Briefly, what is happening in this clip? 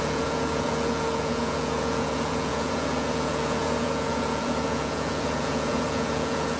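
LUF 60 mist-blowing machine running.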